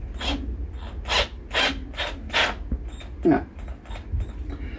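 Cordless drill's keyless chuck being tightened by hand around a 24 mm hole saw, giving a handful of short rasping clicks spread over a few seconds, with no motor running.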